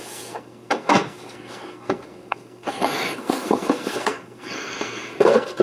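Cardboard packaging being handled: a knock as the router is set down on the desk, a few light clicks, then the cardboard insert of the white box sliding and rustling as it is pulled out.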